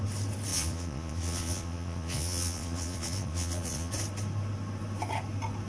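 Plastic cling film crinkling and rustling in short irregular bursts as it is pressed and tucked around dough balls on a counter, easing off near the end, over a steady low hum.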